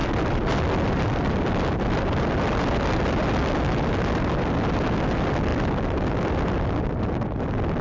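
Loud, steady wind buffeting the microphone.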